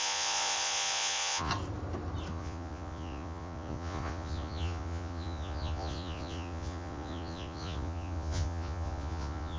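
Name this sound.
gas torch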